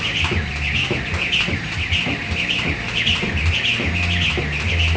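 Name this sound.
jump rope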